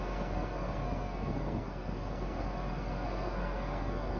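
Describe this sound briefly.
International DT466 7.6 L turbo diesel running steadily with the PTO driving the hydraulic pump for the IMT 5020 crane, a steady whine over the engine's low rumble.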